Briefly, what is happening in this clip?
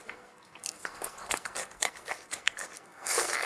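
Close-miked mouth sounds of a person biting into and chewing pork intestine stuffed with meat: irregular bites and chews, some strokes much louder than others.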